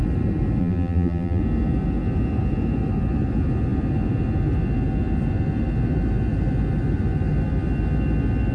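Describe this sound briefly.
Airbus A320's jet engines spooling up to takeoff thrust, heard from inside the cabin.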